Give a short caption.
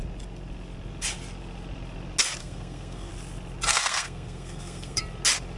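A heavy vehicle's engine running steadily.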